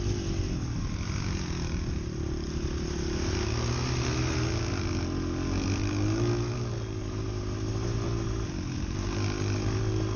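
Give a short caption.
Small Honda four-stroke single-cylinder trail bike engine running close to the microphone, its revs rising and falling as the throttle is worked.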